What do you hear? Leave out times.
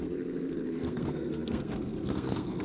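Simulated engine note from a Sense Dual ESS sound kit playing through a speaker on an RC crawler truck.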